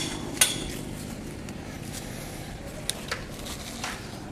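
Distant helicopter flying past: a steady low drone, with a couple of faint clicks in the first second.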